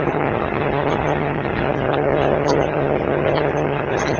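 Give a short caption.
Steady outdoor background rumble and hiss of distant traffic.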